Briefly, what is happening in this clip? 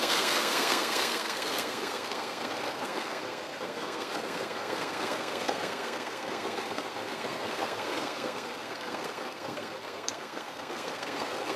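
Heavy typhoon rain falling steadily.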